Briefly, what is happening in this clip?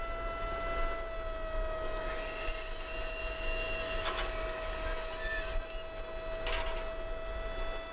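A tractor engine runs with a deep steady drone, heard from inside the cab.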